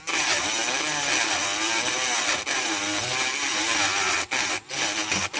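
Battery-powered pencil-style rotary tool grinding down the rivet of a diecast model car. Its pitch wavers as the bit bears on the metal, and it drops out briefly several times near the end.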